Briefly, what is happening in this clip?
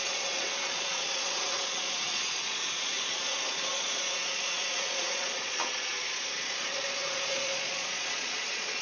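TT-scale model trains running on the layout: a steady rolling hiss of wheels on track with a faint wavering motor whine.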